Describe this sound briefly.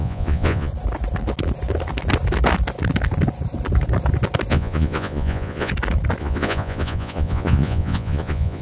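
Wind buffeting the microphone on a moving motorcycle, with the bike's engine running underneath.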